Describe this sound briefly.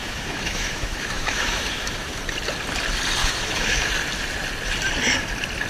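Choppy sea water washing and splashing against a kayak's hull, a steady rushing hiss that swells and eases, with a low rumble underneath.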